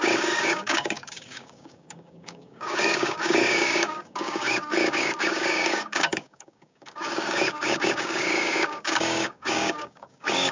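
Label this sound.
sewing machine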